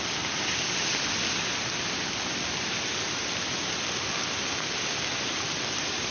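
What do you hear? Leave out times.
Steady rush of heavy rain together with a river in flood, brown floodwater running high and fast along the bank.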